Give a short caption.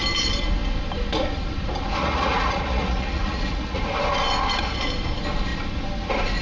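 Repeated light clinks of chopsticks against a porcelain bowl of ice water and small plates, as pieces of hot sugar-coated banana are dipped to harden the coating and set down.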